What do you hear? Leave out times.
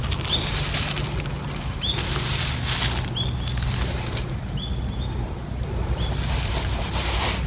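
Dry fallen leaves and pine needles rustling and crackling irregularly as a tortoiseshell cat shifts its feet on the leaf litter while being stroked.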